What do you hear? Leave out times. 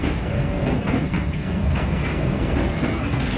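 A train passing only inches away along a narrow street-side track, loud and steady throughout.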